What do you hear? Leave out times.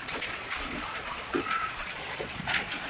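Hailstorm with heavy rain: a steady hiss of rain with hailstones striking nearby hard surfaces in many sharp, irregular clicks.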